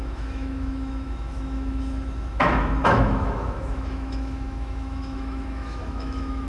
Quai du Platier, Paimpol, France - Passage écluse de Paimpol
Passage de l'écluse de Paimpol à bord d'un voilier, entrée au port. Enregistré avec un couple ORTF de Sennehiser MKH40 et une Sound Devices Mixpre3.